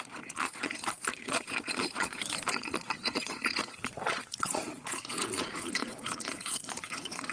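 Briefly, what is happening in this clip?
Close-miked chewing of a mouthful of fried rice, with many small mouth clicks in quick succession.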